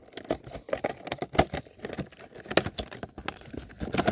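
Stiff clear plastic packaging crinkling and crackling in many irregular sharp snaps as hands handle and pull it off a box.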